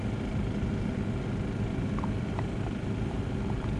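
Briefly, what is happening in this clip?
Steady engine-like drone, with a few light clicks of plastic shower-sprayer parts being handled.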